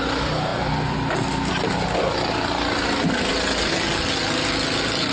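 A snowblower's engine running steadily, with a few light knocks about one and a half seconds in.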